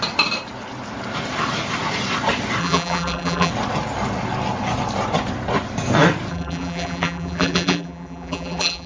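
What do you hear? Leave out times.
Metal spoon clinking and scraping against a nonstick pan as a sauce is stirred.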